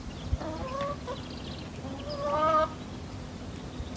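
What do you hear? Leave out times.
Two faint, drawn-out wavering calls from a domestic hen.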